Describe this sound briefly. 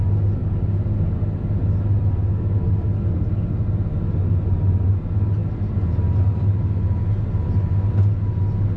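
Tractor engine running steadily under load from inside the cab, powering a Knight manure spreader that is slinging manure out the side. A thin steady whine sits over the low drone.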